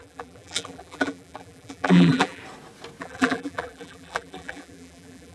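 Handling noise from an aluminium drink can and a small plastic USB mini fridge: scattered light clicks and knocks, with a short louder scrape about two seconds in.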